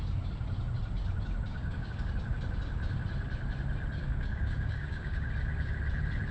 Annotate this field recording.
in the Park, Bird calls, Frogs chirping, Traffic noise